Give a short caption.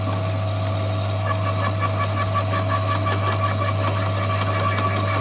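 Electric garden shredder running steadily with a constant motor hum, its cutter chewing branches with a fast, rattling crunch that grows louder in stretches as branches are pushed in.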